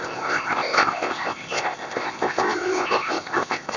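Backyard hens clucking, a steady string of short calls.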